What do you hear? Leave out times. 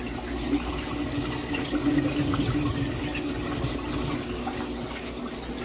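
Black+Decker portable top-load washer running, with water churning in the tub over a steady low motor hum.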